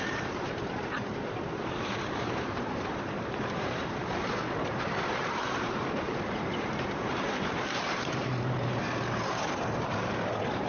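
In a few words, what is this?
engine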